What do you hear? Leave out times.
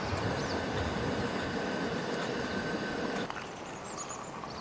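Stovetop percolator brewing coffee: a steady rushing noise with a low hum.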